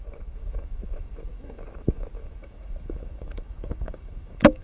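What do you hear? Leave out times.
Muffled underwater sound from a camera submerged in a swimming pool: a low rumble with scattered clicks and a few louder knocks.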